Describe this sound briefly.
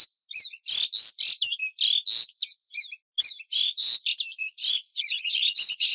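White-rumped shama (murai batu) singing.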